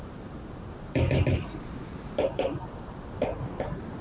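A few light taps and knocks from a pen on a writing tablet: a quick cluster of three about a second in, then single taps spaced through the rest.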